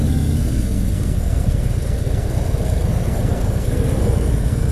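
Harley-Davidson Fat Bob's V-twin engine running as the motorcycle pulls away through an intersection, its pitch dropping about a second in.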